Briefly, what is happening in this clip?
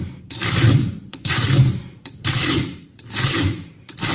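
A 3.5 mm round file rasping back and forth across the heel of a Sandvik 12C27 steel pocket-knife blade, cutting a sharpening choil.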